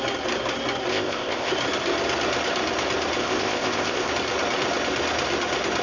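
Domestic sewing machine running steadily, sewing a stretch stitch along a track-pants hem with a fast, even rhythm of needle strokes. It stops near the end.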